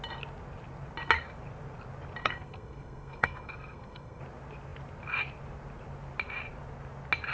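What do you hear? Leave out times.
Metal spoon clinking and scraping against a glass bowl of rice, about a dozen separate clinks spread irregularly, some with a brief ring.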